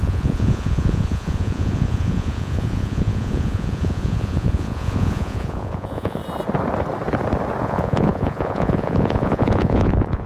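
Wind buffeting the microphone over the low rumble of a car driving. From about five and a half seconds in, a rougher crackling hiss joins it.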